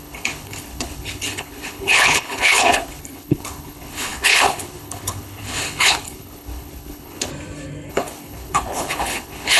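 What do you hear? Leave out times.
Hands working yarn wound on a chair leg: a few short rubbing, scraping sounds.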